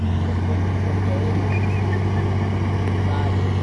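Loaded dump truck's diesel engine running with a steady low drone as it drives slowly across a dirt site.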